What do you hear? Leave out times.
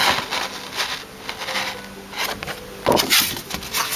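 Paper insert and cardboard packaging being handled: a run of rustles and slides.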